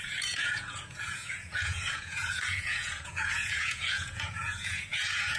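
Flat steel spatula stirring watery liquid in a stainless steel pot, with irregular metal-on-metal scrapes and swishes, over a low steady hum.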